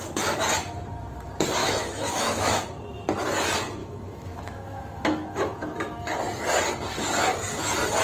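Steel ladle scraping around a steel pan of milk being stirred as it thickens, in a series of scraping strokes with short pauses between them.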